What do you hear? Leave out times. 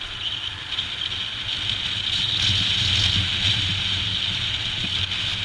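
Royal Enfield Himalayan's single-cylinder engine running steadily on the move.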